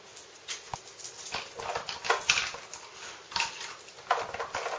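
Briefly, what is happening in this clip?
Rapid plastic clicking and rattling as a dog noses and paws at the drawers of a Nina Ottosson Dog Casino puzzle to get at treats.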